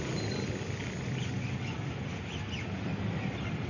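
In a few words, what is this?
bird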